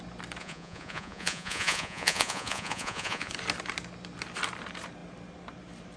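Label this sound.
paper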